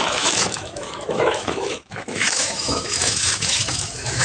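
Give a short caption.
Clear plastic bag around a small glass aquarium crinkling and rustling in irregular bursts as the tank is pulled out of its cardboard box and handled.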